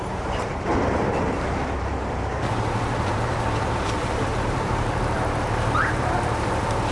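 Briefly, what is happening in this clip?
Boat engine drone under a steady wash of water noise, heard from on board a moving river boat.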